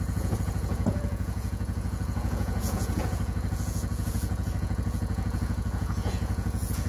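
Side-by-side utility vehicle's engine idling steadily with an even fast pulse, and a single knock about a second in.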